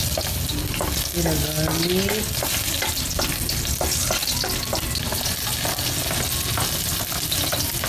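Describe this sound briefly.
Sliced garlic frying in hot oil in a metal wok, sizzling with dense crackling, while a wooden spatula stirs it around the pan.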